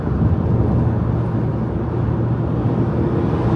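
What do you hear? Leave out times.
Car cabin noise while driving: a steady engine hum and tyre rumble from the road.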